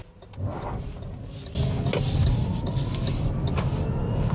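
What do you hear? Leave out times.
MG5 EV's electric drive motor pulling away, heard from inside the cabin.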